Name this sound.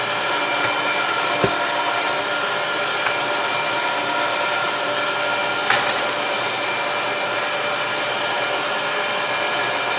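meat grinder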